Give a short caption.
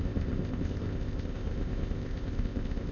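Small outboard motor pushing a fishing boat at slow trolling speed, running steadily at an even pitch.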